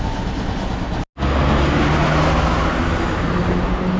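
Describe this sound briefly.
Street tram and traffic noise at a tram stop: a low steady rumble with a hum from an approaching streetcar.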